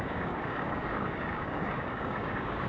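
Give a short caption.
Steady wind noise and rolling road rumble on the microphone of a handlebar camera on a moving bicycle.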